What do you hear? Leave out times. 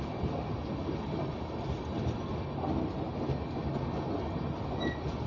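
Capital Express passenger train running along the track, with the steady rumble and clatter of its wheels on the rails.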